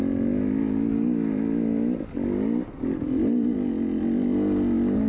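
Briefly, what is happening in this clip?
Enduro dirt bike engine running under load on a forest trail, its note rising and falling repeatedly as the throttle is opened and closed, with a few brief drops when the rider backs off.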